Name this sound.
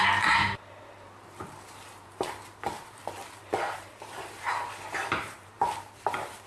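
stirring in pan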